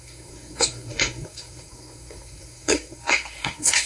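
Clear plastic sensory bottle filled with foam shapes, handled and shaken by hand: scattered sharp clicks and crackles of the thin plastic, a couple about a second in and a quick cluster near the end.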